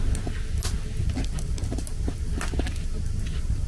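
Wood fire crackling in the firebox of a masonry stove shortly after lighting: faint, irregular sharp pops, the loudest about a second in.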